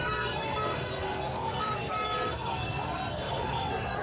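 A large crowd of people shouting and calling over one another, with a vehicle horn sounding in several short toots, the last one a little longer, a couple of seconds in.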